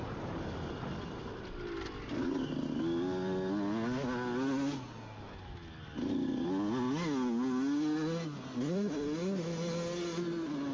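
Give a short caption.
Honda two-stroke motocross bike ridden hard on a dirt track.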